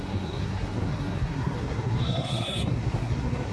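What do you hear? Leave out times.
Steady rushing of heavy floodwater pouring through the barrage gates, mixed with the hum of road traffic.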